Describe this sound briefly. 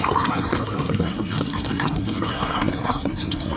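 Kayak paddle strokes splashing and dripping in the water, irregular and moderately loud.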